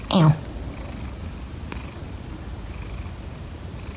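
Long-haired calico cat giving one short meow, falling in pitch, about a third of a second in.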